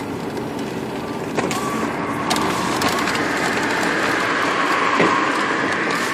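Steady road and engine noise heard inside a moving car's cabin, with a few light clicks and one sharp knock about five seconds in.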